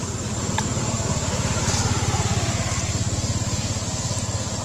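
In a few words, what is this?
engine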